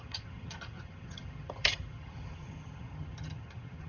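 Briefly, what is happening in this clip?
Scattered small metallic clicks and taps of a wrench and fingers working a carburetor mounting nut.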